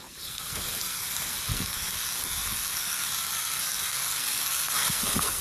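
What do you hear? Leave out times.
Liver pieces with onion, tomato and green chilli sizzling in a black pan over a wood fire, stirred with a wooden spoon that scrapes the pan.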